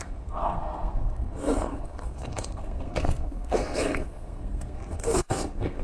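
A person biting into and chewing a large mala-spiced squid: a run of irregular bites and chews.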